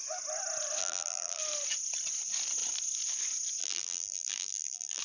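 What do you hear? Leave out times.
Footsteps crunching through dry fallen leaves over a steady, high-pitched insect drone.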